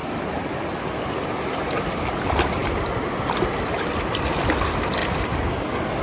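Shallow river running over rocks, with a run of small splashes and drips from about one and a half seconds in as a hand dips a toy fish into the water.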